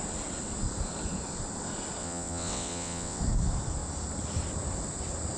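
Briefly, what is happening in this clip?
Steady high-pitched insect chorus from the summer trees.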